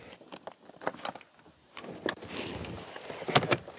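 iKamper Skycamp 3.0 hardshell rooftop tent being unlatched and popped open. Several sharp clicks and knocks of the latches and shell, with about a second of rustling fabric in the middle as the tent unfolds, and louder knocks near the end.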